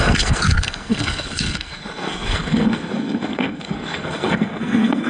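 A GoPro action camera knocked over onto the ice: scuffing and rustling on its microphone, with a sharp knock about half a second in as it lands, then quieter scraping.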